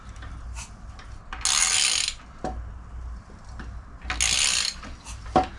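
Ratchet wrench clicking in two short bursts, about two and a half seconds apart, as the crankshaft of a VW T25's 1.9 water-cooled flat-four is turned over by hand, with a couple of light clicks between.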